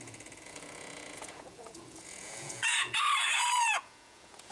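Rooster crowing once, loud, starting nearly three seconds in and lasting about a second, its pitch falling at the end. Before it, quieter clucking of hens.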